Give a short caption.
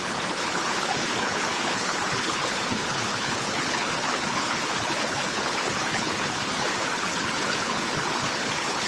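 Small, shallow natural stream running over a little cascade: a steady, even rush of flowing water.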